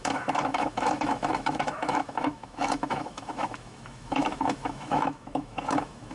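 Irregular small clicks and rattles, a few a second, of bolts and hardware being worked by hand inside a truck's plastic center-console bin.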